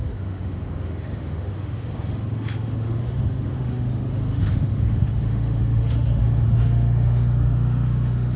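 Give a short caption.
A narrow-gauge sugarcane train of empty steel mesh cane bins rolling past, with wheels rumbling and bins knocking on the track.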